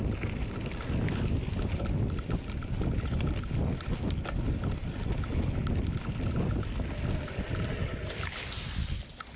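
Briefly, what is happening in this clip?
Wind buffeting the microphone.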